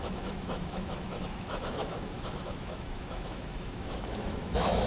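Sailor Pro Gear Slim fountain pen's 21-karat gold medium-fine nib writing on grid-ruled notebook paper: faint, irregular scratching of handwriting strokes with small ticks, the feedback typical of a Sailor nib. A brief louder hiss comes near the end.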